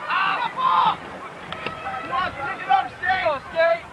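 A flock of geese honking: many short, arched calls overlapping one another, with one sharp click a little under two seconds in.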